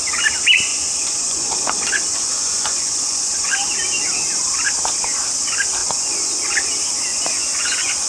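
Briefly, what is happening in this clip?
Red-whiskered bulbuls calling in short, scattered chirps.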